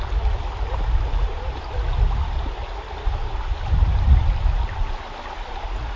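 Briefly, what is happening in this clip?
A small stream running steadily over stones, with an irregular low rumble on the microphone coming and going.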